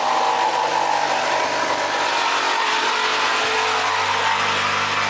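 Mafell P1cc jigsaw running steadily with an even motor hum, its blade cutting through a wooden board.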